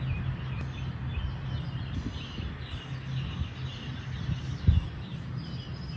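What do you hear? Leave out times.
Outdoor ambience: birds chirping over a steady low hum, with a few soft knocks from handling.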